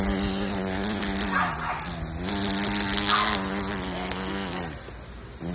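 Cicada killer wasp buzzing its wings in bouts while it struggles to lift a cicada it has caught. The low buzz breaks off briefly about two seconds in, stops again a little before five seconds, and starts up once more near the end.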